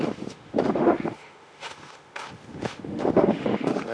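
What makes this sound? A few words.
wind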